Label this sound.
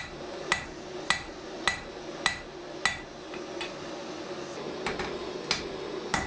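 hammer on anvil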